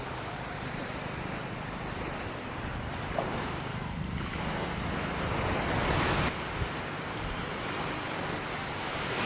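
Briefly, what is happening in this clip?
Small waves washing up on a sandy beach.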